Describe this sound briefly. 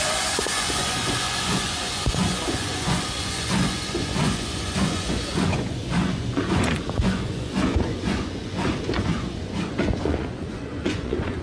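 A GWR steam locomotive hauling a goods train slowly past at close range.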